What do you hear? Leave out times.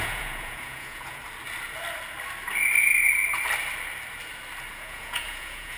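Ice hockey game sounds on the rink.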